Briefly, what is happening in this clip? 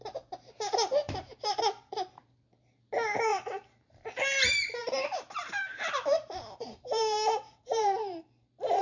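A baby laughing in repeated bouts of quick, breathy pulses, with high squeals in between and short pauses between bouts.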